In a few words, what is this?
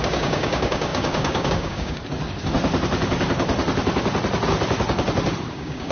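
gunfire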